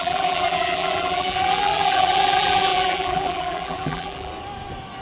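Hubsan X4 H107D mini quadcopter's small brushed motors and propellers whining in flight, the pitch wavering up and down with throttle. The whine is loudest one and a half to two and a half seconds in and fades near the end as the quad flies off.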